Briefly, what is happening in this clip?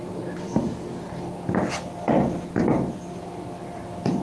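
Footsteps of Under Armour Charged Assert 9 running shoes on a ceramic tile floor: about ten sharp taps and scuffs of the rubber soles at an uneven pace, some paired close together.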